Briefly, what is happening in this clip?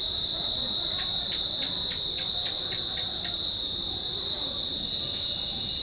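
Crickets trilling steadily in a continuous high-pitched chorus.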